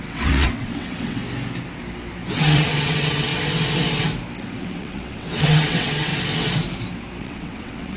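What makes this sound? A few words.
sewing machine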